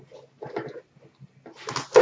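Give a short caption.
Irregular knocks, scrapes and rustles of cardboard hockey card boxes and a metal tin being handled and set down.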